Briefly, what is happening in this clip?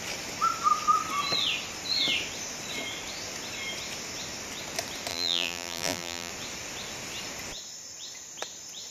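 Rainforest insects buzzing steadily at a high pitch.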